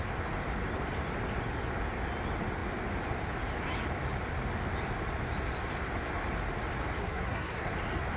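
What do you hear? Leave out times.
Steady rushing of river water, with short, high chirps of small birds scattered over it.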